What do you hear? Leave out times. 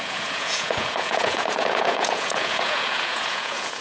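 Aerial fireworks.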